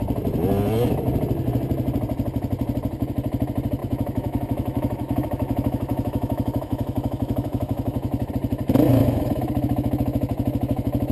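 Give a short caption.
Honda CRF450X's single-cylinder four-stroke engine running under load on a trail ride.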